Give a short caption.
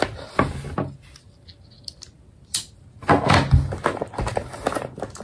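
A Spyderco folding knife cutting through the top of a heavy plastic ration pouch in a quick series of short strokes.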